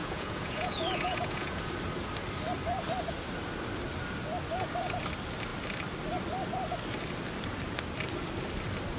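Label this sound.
dove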